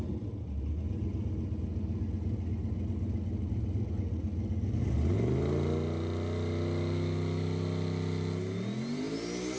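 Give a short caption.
Turbocharged 5.3 LS V8 engine running under way.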